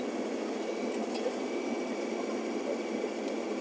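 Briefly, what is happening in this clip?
LS compact tractor's diesel engine running steadily while it moves brush with its front-loader grapple, with a few faint ticks.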